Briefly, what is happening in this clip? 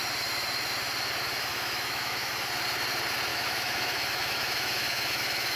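Portable band sawmill running steadily while its blade saws lengthwise through a timber beam: a loud, even machine drone with a steady low hum.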